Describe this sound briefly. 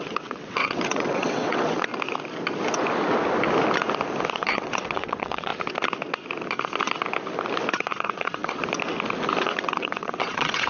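Steel ice-skate blades scraping and gliding over natural ice, a continuous crackling rasp.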